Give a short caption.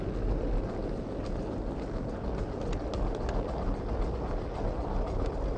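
Miniature ride-on railway train rolling along the track, heard from aboard: a steady rumble of steel wheels on rails with faint scattered clicks.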